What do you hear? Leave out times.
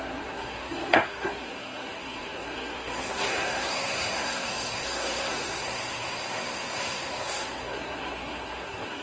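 Table saw cutting a 3/8-inch rabbet along the edge of a plywood panel.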